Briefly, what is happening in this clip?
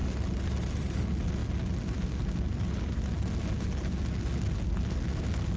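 Heavy rain falling on a car's windshield and roof, heard from inside the moving car, over the steady low rumble of the car on the wet road.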